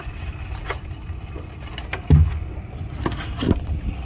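Handling noise of a phone camera lying on a wooden deck and being picked up: faint rustling, a low thump a little past halfway, then a couple of sharp knocks near the end.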